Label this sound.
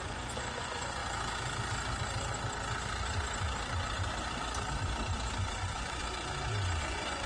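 tractor engine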